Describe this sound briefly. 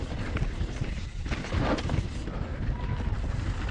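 Wind buffeting the microphone of a handlebar- or helmet-mounted action camera, over the rumble of tyres and constant small rattles of a YT Decoy electric mountain bike descending a dirt singletrack at speed.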